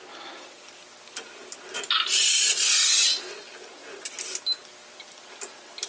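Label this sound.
camera shutter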